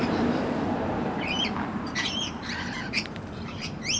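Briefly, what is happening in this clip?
Backyard birds, rainbow lorikeets and noisy miners among them, making many short chirps and squawks.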